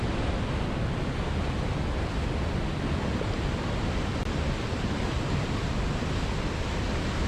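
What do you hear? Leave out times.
Mountain river rushing in whitewater rapids over boulders below a waterfall: a steady, dense sound of churning water.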